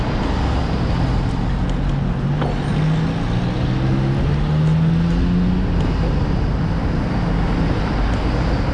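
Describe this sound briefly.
Street traffic heard over a steady wind rumble on the microphone.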